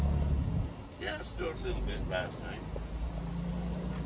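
Semi-truck diesel engine running at low speed, a steady low drone heard from inside the cab, strongest in the first second and again near the end. A brief stretch of voice comes in the middle.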